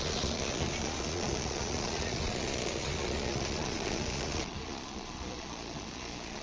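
Steady rushing hiss of a jet of water pouring from a stone spout into a stone tank. About two thirds of the way through it drops abruptly to a quieter hiss.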